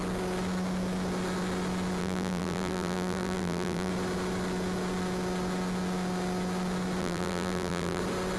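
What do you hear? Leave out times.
Wing Dragon 4 RC model airplane's motor and propeller running as a loud, steady hum, picked up close by the camera carried on the plane.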